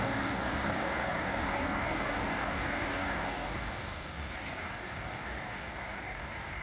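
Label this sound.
bus engine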